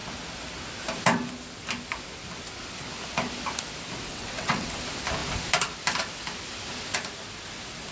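Screwdriver working a screw on the sheet-metal terminal panel of an outdoor air-conditioning unit. It gives a string of sharp, uneven clicks and small metallic knocks, the loudest about a second in, over a steady hiss.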